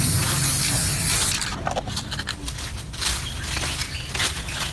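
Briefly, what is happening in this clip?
Aerosol spray-paint can hissing in long bursts as red paint is sprayed onto a PVC pipe.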